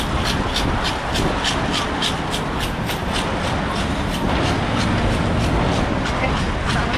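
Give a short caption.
Steady street traffic at a busy signalized intersection.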